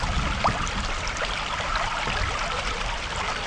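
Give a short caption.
Shallow stream running over rocks, with water splashing and sloshing as stones are lifted and shifted by hand in the current.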